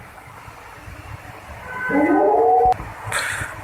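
A short animal call about halfway through, rising in pitch and lasting under a second, cut off by a sharp click. A brief high hiss follows.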